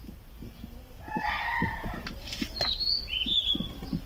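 A rooster crowing faintly: one crow lasting about a second, starting a little over a second in. A few short, high bird chirps follow near the end, over soft low knocks.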